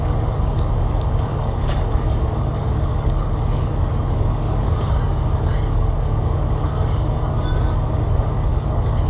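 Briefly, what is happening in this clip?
Alexander Dennis Enviro500 MMC double-decker bus cruising steadily at highway speed, heard from the upper deck: the Cummins L9 diesel's low drone under tyre and road rumble, with a few short rattles from the body.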